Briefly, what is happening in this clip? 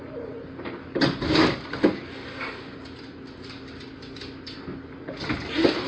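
A glass storm door thumping and rattling in three bouts as a cat jumps up and claws at it, over a steady low hum.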